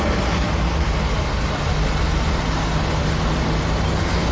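Steady low rumble of a moving car heard from inside the cabin, with a faint steady hum over it.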